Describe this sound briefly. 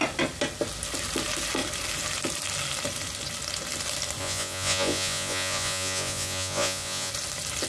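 Diced onion sizzling in hot olive oil in a stainless steel pot, with a wooden spatula scraping and tapping against the pot as it is stirred.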